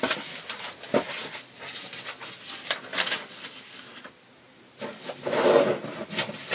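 Paper and packing sheets rustling and crinkling as they are handled and leafed through, in short irregular bursts with a pause about halfway, then denser rustling and a sharp click near the end.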